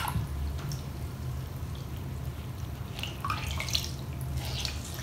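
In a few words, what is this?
water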